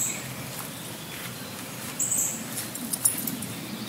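A dog moving about on grass and dirt, with faint rustling as it walks and noses the ground.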